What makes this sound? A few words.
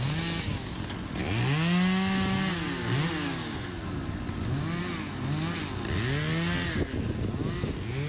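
chainsaw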